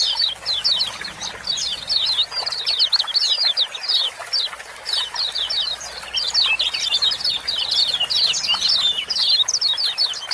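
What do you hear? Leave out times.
A group of kecial kuning white-eyes chattering in a dense, continuous stream of rapid "ciak-ciak" chirps, with running water trickling underneath.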